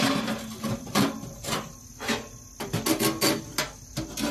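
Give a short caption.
Winnerwell Nomad Large metal tent wood stove being handled: its fold-out side racks clatter as they are folded and the stove is tipped and moved, giving an irregular run of metal clanks, rattles and knocks.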